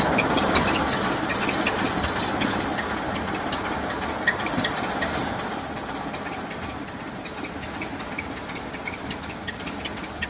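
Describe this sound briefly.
BR Class 24 diesel locomotive's Sulzer six-cylinder engine running as the locomotive pulls away, with a rapid clatter of clicks. The sound fades steadily as it draws into the distance.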